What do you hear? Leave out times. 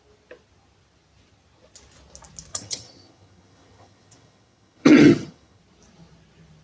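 A few faint clicks as the cornet is handled.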